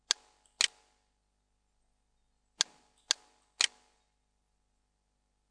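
Computer mouse button clicking, five sharp clicks: two about half a second apart near the start, then three more at the same spacing around three seconds in.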